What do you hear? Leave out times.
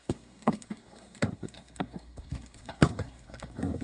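Popcorn kernels popping in a lidded cast-iron skillet: sharp, irregular pops, some loud, scattered through the whole stretch.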